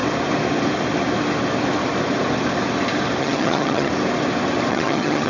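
Steady hum and low rushing noise of fish-room aquarium equipment running, with a short knock near the end.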